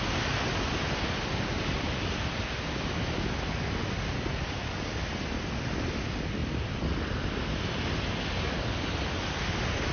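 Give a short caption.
Ocean surf washing in and out in slow swells.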